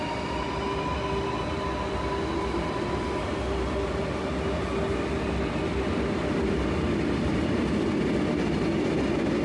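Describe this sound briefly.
Renfe double-deck Cercanías electric commuter train pulling away from the platform.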